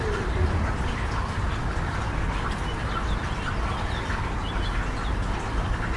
Teatralna, Gorzów Wielkopolski, Polska - Little stream near the Warta river
Little stream near the Warta river.